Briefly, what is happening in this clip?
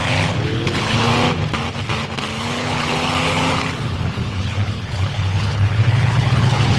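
Several demolition derby cars' engines running and revving hard together, rising and falling in pitch, with occasional knocks and crunches as the cars ram each other.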